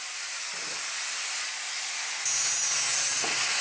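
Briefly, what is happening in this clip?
Angle grinder with a flap wheel smoothing a stainless steel tube.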